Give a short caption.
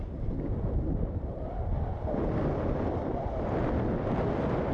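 Wind rushing over the microphone of a pole-mounted camera on a tandem paraglider in flight.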